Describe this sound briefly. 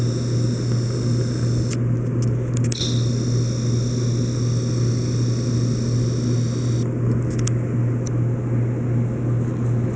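Encon Monarch ceiling fan running, its motor giving a steady low hum under the soft whoosh of the spinning blades.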